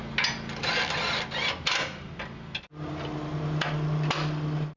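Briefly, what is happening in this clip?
Work sounds from bolting a steel bumper onto a truck: knocks and clanks of metal and tools.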